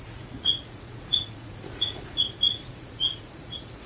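Dry-erase marker squeaking on a whiteboard as an equation is written: about seven short, faint, high squeaks spread irregularly over the few seconds, with near silence between them.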